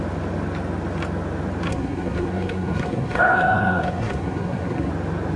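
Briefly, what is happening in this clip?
Chevy Astro van engine idling steadily, with a few faint clicks.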